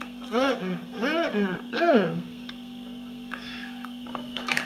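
A woman's voice making three wordless hums, each rising and then falling in pitch, over a steady background hum; a short click near the end.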